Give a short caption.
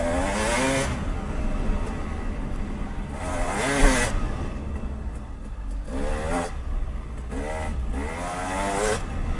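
Dirt bike engine revving up and falling back over and over as the rider opens and closes the throttle, each burst a rising whine, on an off-road trail ride.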